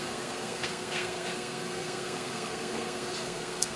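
Instron universal testing machine running steadily with a constant low hum as it slowly loads a steel-reinforced concrete beam in a quasi-static bending test. There is one sharp click right at the start and a couple of faint ticks later.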